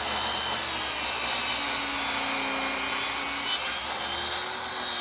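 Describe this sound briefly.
Bosch track saw starting abruptly and cutting steadily through thick, hard old Douglas fir on a 45-degree bevel. The saw is working at the outer limit of what it handles comfortably, pushed slowly through the cut, with a blade dulled a little by small screws it has cut through.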